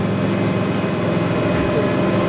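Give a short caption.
Tractor engine running steadily under load with its mounted snowblower turning and throwing snow, heard from inside the cab.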